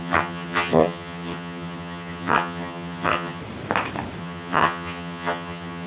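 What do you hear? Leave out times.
Bubbles of a large silicone pop-it fidget toy being pushed in by fingers: about fifteen short pops at uneven intervals.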